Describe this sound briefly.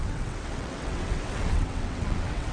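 Wind buffeting the microphone in uneven gusts over a steady rush of water.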